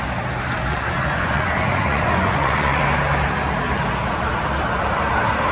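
Steady road traffic noise: a continuous rush of cars passing on a busy road, with a low hum underneath.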